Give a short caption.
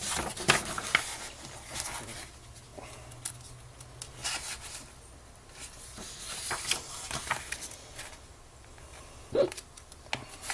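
Paper booklet pages being handled and turned by hand: irregular rustling and crinkling with scattered light clicks.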